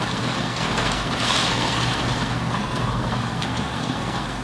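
Steady rain falling during a thunderstorm, swelling briefly about one and a half seconds in, over a steady low hum.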